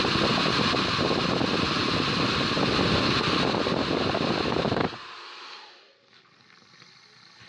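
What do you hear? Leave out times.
Hand-held hair dryer running, blowing air onto a fidget spinner on a tabletop.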